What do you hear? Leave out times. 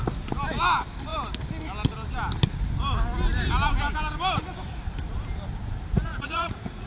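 Footballers shouting short calls to each other across the pitch during a passing drill. The ball is kicked with sharp thuds several times, over a steady low rumble of wind on the microphone.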